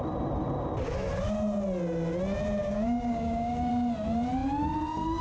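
FPV quadcopter's brushless motors and propellers spinning up for takeoff and flight. A steady hum and hiss gives way, about a second in, to a whine of several tones at once that dips and then climbs in pitch as the throttle rises.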